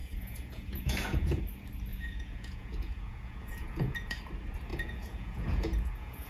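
Garlic cloves and green chillies dropping into a plastic Magic Bullet blender cup, with a handful of light knocks and clinks as the plate touches the cup.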